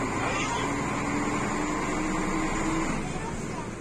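Karosa ŠL 11 bus's diesel engine heard from inside the bus, running under load with a steady hum that climbs slowly in pitch, then drops about three seconds in as the gear is changed.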